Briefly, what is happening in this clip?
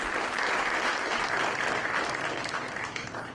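Audience applauding.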